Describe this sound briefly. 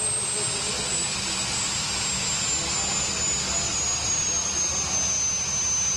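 Modified pulling tractor's turbine engine at full power under load, pitch climbing.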